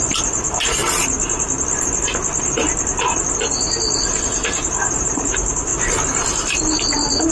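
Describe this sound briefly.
Crickets trilling steadily.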